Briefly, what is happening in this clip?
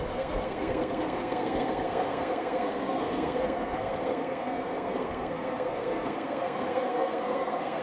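7.25-inch gauge coal-fired miniature steam locomotive and riding car running along the track: a steady rolling rumble of wheels on rails, with faint irregular clicks.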